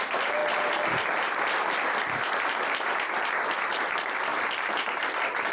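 Audience applauding steadily.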